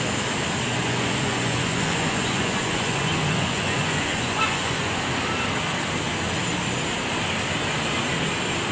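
Steady outdoor city ambience of distant road traffic, with a low engine hum that swells and fades.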